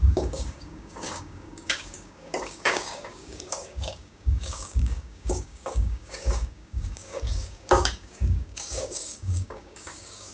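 Spatula scraping and knocking against a pan while rice flour, powdered sugar and ghee are stirred together for laddus: a run of short scrapes and soft knocks, about two a second, easing off near the end.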